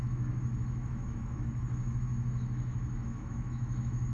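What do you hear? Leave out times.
Experimental noise drone.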